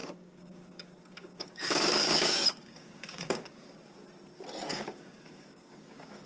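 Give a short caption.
Cordless drill-driver whirring in three short bursts while backing screws out of a TV casing, its pitch rising as the motor spins up. In between come scattered clicks, clinks and knocks of plastic and metal parts being handled.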